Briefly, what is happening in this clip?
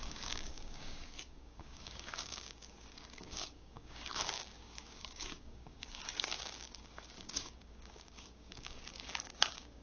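Hands squeezing and kneading a wet gluten-free multigrain sourdough dough in a glass bowl.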